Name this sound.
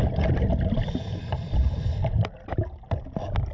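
diver breathing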